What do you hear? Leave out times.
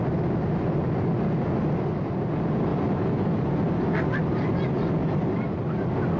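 Steady cabin noise inside a Boeing 787-8 airliner at cruise altitude: a loud, even rush of airflow and jet engines with a deep low hum, holding level throughout.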